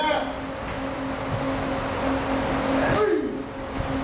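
A glove strike landing hard on a leather Thai pad about three seconds in, followed by a short falling vocal call. A short vocal call comes at the start, over a steady low hum.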